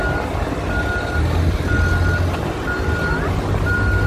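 Vehicle reversing alarm beeping about once a second, each beep a steady high tone about half a second long, over a low rumble.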